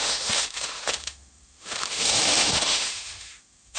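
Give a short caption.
Kraft wrapping paper and shredded crinkle-paper filler rustling and crinkling in a cardboard box as hands fold the paper back and reach into the packing, in four or five bursts with short pauses between.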